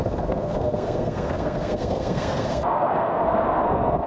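Loud, steady rush of whitewater churning and splashing around a kayak running a rapid, with wind buffeting the microphone. About three seconds in the hiss drops away and the rush turns duller.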